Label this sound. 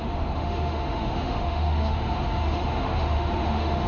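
train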